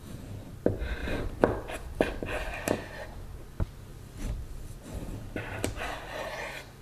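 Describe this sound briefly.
A chef's knife slicing the peel off an orange on a wooden cutting board: two stretches of rasping cuts through the rind.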